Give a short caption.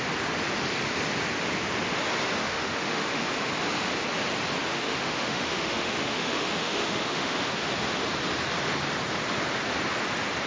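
Steady rush of breaking ocean surf, an even noise with only slight slow rises and falls.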